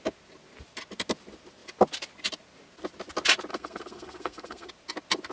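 Screws being driven by hand into a red 3D-printed plastic bracket: faint, irregular clicks and short scrapes of a small metal tool on the screw heads and plastic, with a couple of sharper metallic ticks about two and three and a half seconds in.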